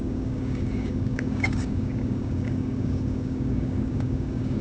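Steady low room hum with a faint constant tone, and a couple of faint light clicks of steel surgical instruments about one and a half seconds in.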